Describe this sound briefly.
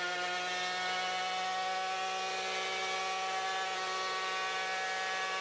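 A machine's motor.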